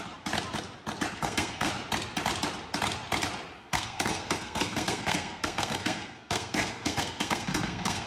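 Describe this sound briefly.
Aerial fireworks barrage.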